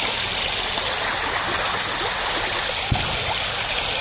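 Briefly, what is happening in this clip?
Stream water flowing steadily past a wooden board and a fishing net set in the current.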